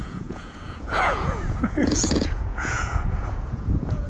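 Crow cawing, about three harsh calls spaced roughly a second apart.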